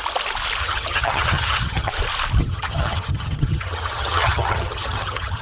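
Footsteps wading and splashing through shallow seawater, with wind rumbling on the microphone.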